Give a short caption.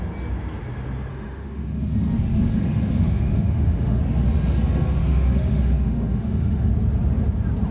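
Huanghai DD6181S03 articulated city bus running, with street traffic around it.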